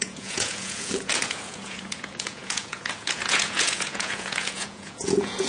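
A hand scrapes seasoned ground sausage meat around a stainless steel bowl while a plastic zip-top bag crinkles, giving a string of irregular soft clicks and crinkles.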